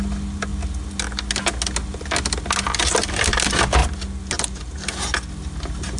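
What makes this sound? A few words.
connector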